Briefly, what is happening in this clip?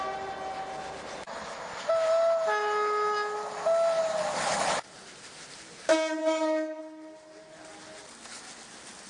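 A series of British diesel locomotive and multiple-unit two-tone horns, each sounding a high note and a low note in turn, several times over with abrupt changes between recordings. Train running noise and rail clatter lie between the horn blasts.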